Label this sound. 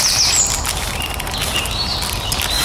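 bird song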